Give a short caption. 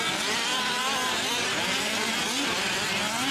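Several 1/5-scale RC off-road trucks' small two-stroke gas engines revving up and down at once while racing, their pitches rising and falling over one another.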